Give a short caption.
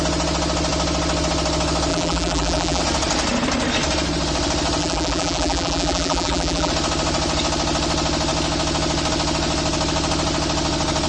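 Diesel engine of a QT4-30 hydraulic concrete block machine running steadily with a knocking note.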